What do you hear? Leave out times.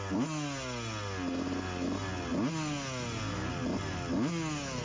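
Dirt bike engine revving hard.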